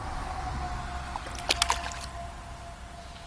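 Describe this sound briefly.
Steady low rumble on a body-worn camera's microphone.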